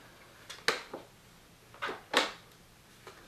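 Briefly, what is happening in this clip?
Irregular clicks and knocks of a plastic rolling utility cart being put together by hand: legs and connectors pushed into the perforated plastic baskets and snapped into place without screws.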